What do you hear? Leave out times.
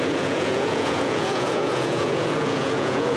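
A pack of UMP dirt modified race cars with V8 engines running at speed around a dirt oval. Their overlapping engines make a loud, steady sound throughout.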